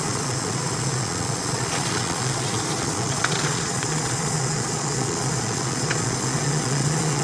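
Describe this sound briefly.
Steady high-pitched buzzing of an insect chorus.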